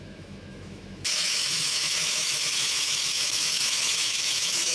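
Electric angle grinder fitted with a sanding disc, switched on abruptly about a second in and then running steadily as it sands a wooden shovel's handle joint.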